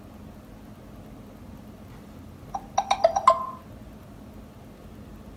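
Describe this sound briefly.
Scalpel blade scraping and cutting at a small piece on an iPhone 7 Plus logic board.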